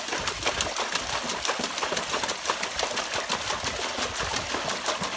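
Water splashing in a plastic tub as a dog thrashes about in it, a steady dense patter of quick irregular splashes.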